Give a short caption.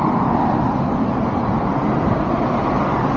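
A motor vehicle's engine running close by.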